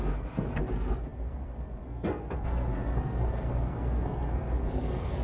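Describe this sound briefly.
Steady wind rumble on the microphone over a gas grill.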